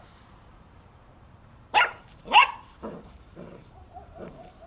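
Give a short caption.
Puppy barking in play: short high yelping barks.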